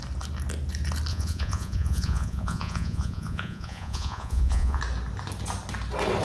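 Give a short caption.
Himalayan marmot gnawing and chewing the crust of a large bread loaf: a steady run of fine, rapid crunching clicks.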